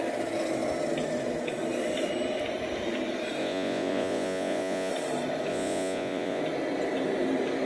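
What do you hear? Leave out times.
Radio-controlled scale construction models working: a steady engine-like drone with the whir of small electric motors and servos over it, and a few faint clicks.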